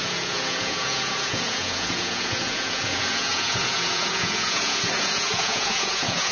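Steady sizzling hiss of a spiced masala gravy cooking in a kadai on the stove, with a few faint knocks of stirring.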